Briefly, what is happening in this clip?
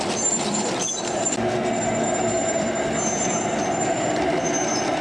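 Large-scale model train of Percy the Small Engine running on the layout track: a steady electric motor whine with wheels rumbling over the rails, and short high-pitched squeaks now and then.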